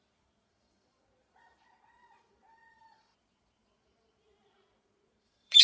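Rose-ringed parakeet (Indian ringneck) letting out one loud, harsh screech near the end.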